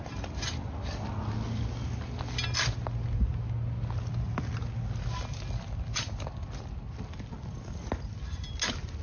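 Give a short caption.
Hand garden work in a rock-mulched bed: rustling and handling, with a few sharp clicks and knocks of stones and soil over a low rumble of wind on the microphone.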